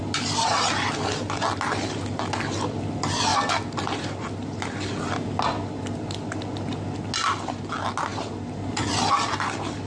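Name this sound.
ladle stirring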